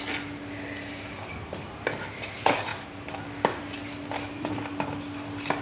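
A steel spoon stirring thick besan (gram-flour) batter in a stainless steel bowl, with a few irregular clinks of the spoon against the bowl. The batter is being stirred steadily to keep it free of lumps.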